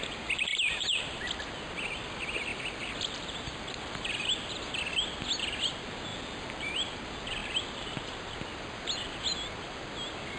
Turčianske Jaseno, Slovenská republika - Locality White stream, above Jasenska valley
30 March 2011, 18:44